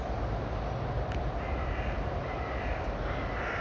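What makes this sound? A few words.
crow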